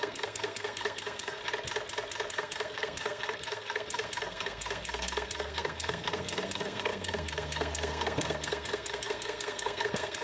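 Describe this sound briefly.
Small homemade model internal-combustion engine built from plumbing parts, running fast on a simple homemade carburetor with a rapid, even firing beat.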